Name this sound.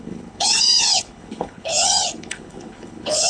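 kitten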